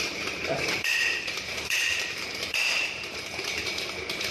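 A pair of metal nunchaku being swung in a drill: three sharp metallic clacks with a brief ring, a little under a second apart, as the sticks and chains snap and strike.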